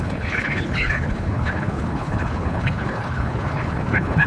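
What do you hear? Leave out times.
A flock of wild turkeys calling around the blind.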